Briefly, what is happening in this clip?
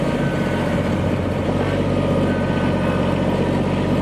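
Kubota sub-compact tractor's diesel engine running.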